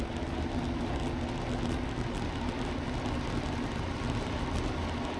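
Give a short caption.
A multirotor drone's motors and propellers keep up a steady hum, over rough wind noise on the microphone.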